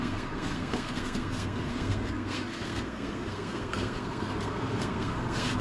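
Shop towel rubbing along a 3D printer's Z-axis lead screw, wiping off old grease in a few soft scrubbing strokes, with the strongest near the end, over a steady low hum.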